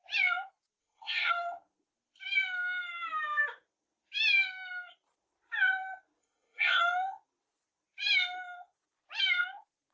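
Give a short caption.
Kittens mewing over and over in high-pitched calls, many falling in pitch. The first few calls are scattered over some rustling and clicks.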